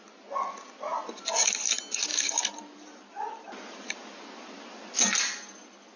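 A cluster of sharp clicks and rattles from about a half to two and a half seconds in, then a single sharp crack of a .177 PCP air rifle (Air Arms S510 Ultimate Sporter) being fired about five seconds in.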